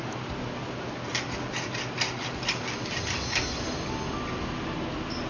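A metal spoon stirring soup in a stainless steel pot, with light clicks and scrapes about one to three and a half seconds in, over a steady low hum.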